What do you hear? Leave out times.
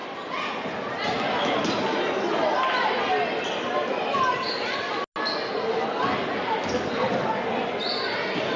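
Basketball being dribbled and bounced on a hardwood gym floor during live play, over the chatter and shouts of a crowd in a large, echoing gym.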